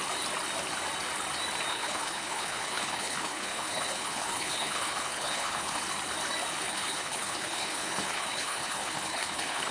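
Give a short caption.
Steady cabin noise of a Boeing 777-200 airliner in cruise: an even rush of airflow and engine noise with faint steady high-pitched whines.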